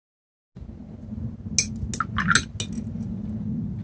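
A few light clicks and clinks from objects being handled on a tabletop, over a faint room hum. They come in a short cluster about two seconds in, the first the loudest.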